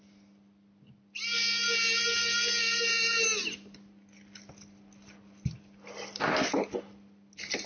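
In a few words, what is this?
small motor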